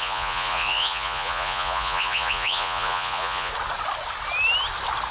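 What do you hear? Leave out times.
Steady rush of a waterfall with birds chirping over it.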